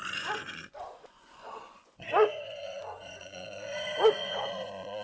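Dogs fighting: a steady growl with sharp, loud barks, one about two seconds in and another a little past four seconds.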